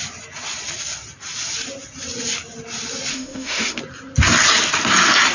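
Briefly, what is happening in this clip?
Dry sand-and-cement balls crushed and crumbled by hand, giving a gritty crumbling with grains and lumps pattering back into the tub.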